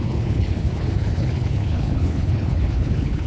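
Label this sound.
vehicle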